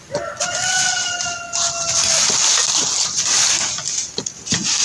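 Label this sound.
rooster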